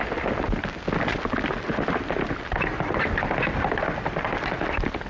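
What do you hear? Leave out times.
Hoofbeats of several horses galloping.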